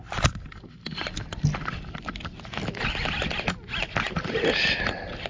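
Abu Garcia Black Max baitcasting reel being cranked to retrieve a cast lure, with rapid small clicks and scratchy handling noise. A single sharp click stands out about half a second in.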